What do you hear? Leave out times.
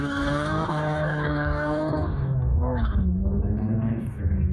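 BMW 3 Series engine revving hard through a corner.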